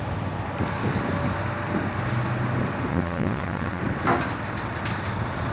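Diesel engine of a Komatsu PC200 hydraulic excavator running steadily as it works. About four seconds in there is a single sharp metallic clank as the bucket unloads over the steel bed of a Ford L9000 dump truck.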